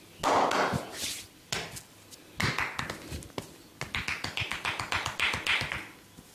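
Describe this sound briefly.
Hands massaging a bare arm and shoulder.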